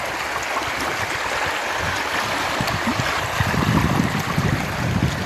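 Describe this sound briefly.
Small sea waves washing steadily among boulders and onto a stony beach.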